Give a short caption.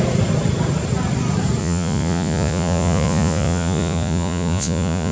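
Steady low rumble of motor traffic with faint human voices in the background.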